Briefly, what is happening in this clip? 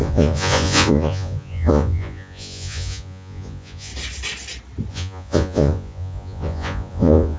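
Stick charcoal scratching and rubbing on paper on an easel in irregular strokes.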